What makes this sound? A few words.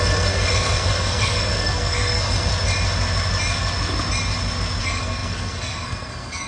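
diesel locomotive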